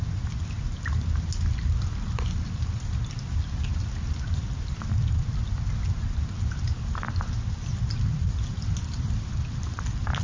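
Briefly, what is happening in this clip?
Light rain: scattered, irregular drops pattering and dripping onto lake water, with a few louder drips and a steady low rumble underneath.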